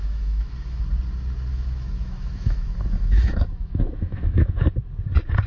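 Outrigger banca boat under way: its engine running steadily under wind and rushing water. From about three seconds in, a run of irregular slaps and splashes sounds over it.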